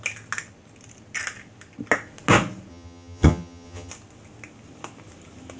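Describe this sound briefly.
Raw eggs being cracked one after another on a hard edge and emptied into a bowl of dry cake mix. There are three sharp knocks of shell, with lighter taps and crackling of broken shell between them.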